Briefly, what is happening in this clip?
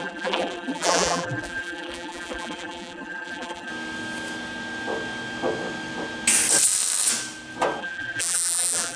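Steel locking pliers clicking and knocking against a car door's sheet-metal skin as they are clamped and repositioned.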